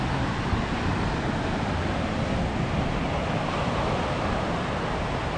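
Steady rushing of wind and surf, with wind buffeting the microphone.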